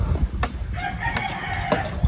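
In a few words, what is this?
rooster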